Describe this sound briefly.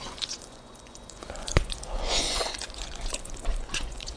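A man eating spicy instant ramen with a fork from a glass bowl.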